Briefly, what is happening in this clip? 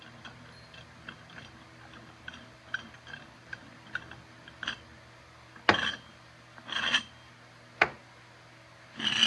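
Handling sounds of a small tire and its metal wheel rim being worked onto the threaded rod of a mini tire changer.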